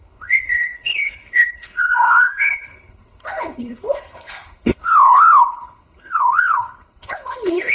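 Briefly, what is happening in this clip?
African grey parrot whistling.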